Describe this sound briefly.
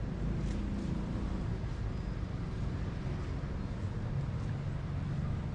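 City street traffic: car engines running in a steady low rumble.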